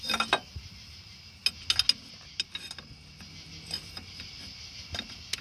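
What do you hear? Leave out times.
Scattered metallic clicks, knocks and creaks as a failed CV axle is pried and worked out of the transmission, over a steady high drone of insects.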